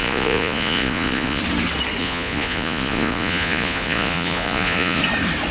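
Pigs feeding on pellet feed scattered over a concrete pen floor, a steady din of eating, with short bird-like calls scattered through it.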